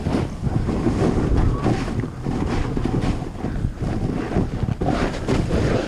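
Wind rushing over the microphone of a skier moving downhill, mixed with the continuous hiss and scrape of skis carving through chopped-up, cruddy snow.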